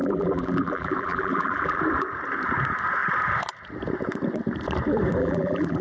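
Camera plunging into pool water with a splash, then muffled underwater rushing and gurgling with many small clicks. After a brief lull about three and a half seconds in, the bubbling picks up again as a swimmer breathes out through her nose underwater.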